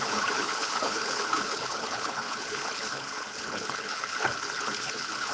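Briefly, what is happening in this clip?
Water rushing and splashing along the hull of a Pacer sailing dinghy moving fast through choppy water, a steady hiss.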